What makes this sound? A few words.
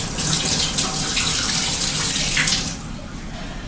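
faucet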